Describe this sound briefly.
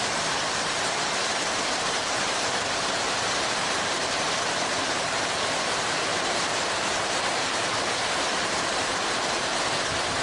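Heavy rain pouring down steadily, a constant dense hiss with no thunder.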